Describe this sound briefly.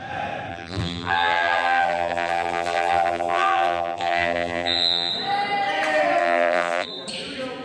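Volleyball rally in an echoing gym.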